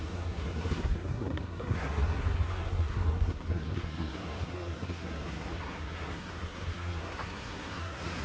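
Wind buffeting a moving action camera's microphone, with the steady hiss of skis sliding over packed snow.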